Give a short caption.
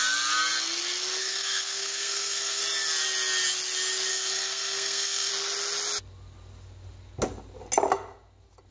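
Angle grinder with a cut-off disc cutting through 3/8-inch steel bar: a loud, continuous grinding whose motor whine sags and recovers as the disc bites.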